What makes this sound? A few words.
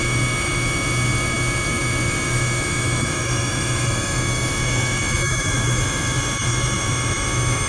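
ultrasonic transducer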